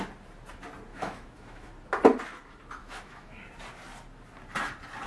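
A few separate knocks and clunks of things being picked up and set down on a workbench, the loudest about two seconds in.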